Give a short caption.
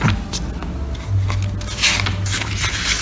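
Pages of a paperback handbook being turned by hand: a string of short, papery rustles and flicks.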